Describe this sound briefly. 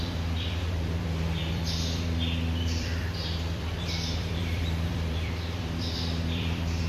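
Small birds chirping, many short irregular calls, over a steady low hum that is the loudest sound throughout.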